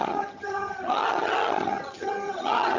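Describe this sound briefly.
A large crowd shouting slogans in call and response.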